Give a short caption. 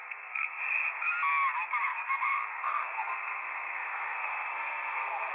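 Shortwave radio receiving lower-sideband signals on the 40-metre amateur band.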